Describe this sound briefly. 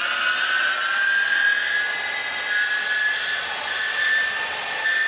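Kingston CL38B/3000 CNC lathe spindle running up to its top speed.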